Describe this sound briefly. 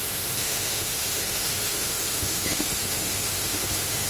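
Maize crushing machine running and grinding dry maize kernels into meal, a loud steady hiss over a low hum.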